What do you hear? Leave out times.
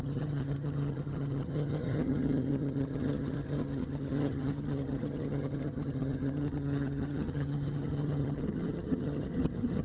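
Suzuki GSX650F's inline-four engine running at cruising speed over a steady rush of wind and road noise.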